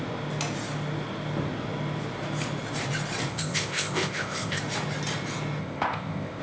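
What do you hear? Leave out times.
Metal spatula scraping and tapping on the steel cold plate of a rolled-ice-cream pan as it presses into and chops cake into poured cream.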